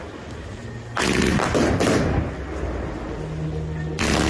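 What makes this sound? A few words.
fireworks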